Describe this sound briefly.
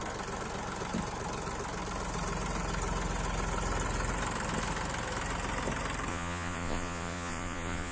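Massey Ferguson 241 DI tractor's three-cylinder diesel engine running steadily while working under the weight of a full rear loader bucket.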